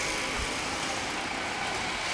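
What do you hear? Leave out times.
Heavy rain pouring onto a flooded road, a steady hiss of drops striking standing water.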